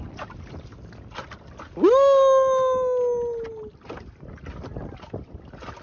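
Wind buffeting the microphone and water rushing past a wooden boat under way. About two seconds in, a long loud call rises sharply, then holds for nearly two seconds, sinking slowly in pitch.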